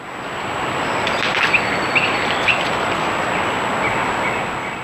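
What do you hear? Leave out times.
Eastern screech owl nestlings in a nest box giving raspy, hissing screeches, their food-begging call. It is faint under a steady background hiss.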